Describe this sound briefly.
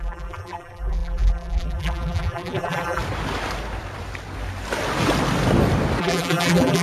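Water splashing and churning as caimans thrash at a capybara carcass in shallow water.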